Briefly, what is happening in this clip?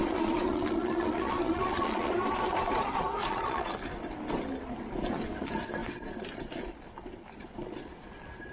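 E-bike drive motor whining under power.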